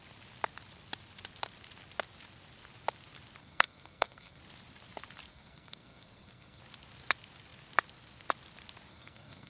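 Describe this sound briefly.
Hand-held hammerstone striking a rock.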